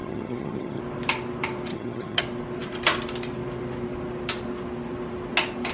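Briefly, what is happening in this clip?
Click-type torque wrench snapping as it reaches its set 30 ft-lb on the rocker shaft bolts of a Ford 390 FE stroker engine, the first of two torque steps.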